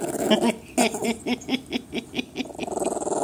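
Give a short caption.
Small dog growling in long continuous stretches.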